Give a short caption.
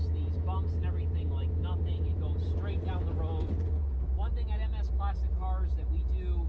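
Custom 1976 Ford Bronco's 351 Windsor V8 running as the truck drives around, heard from outside the vehicle, with a deep steady rumble.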